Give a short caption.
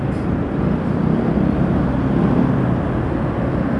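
Honda Beat 110 FI scooter on the move: steady wind and road rumble on the handlebar-mounted microphone, with the scooter's small single-cylinder engine droning underneath and surrounding traffic.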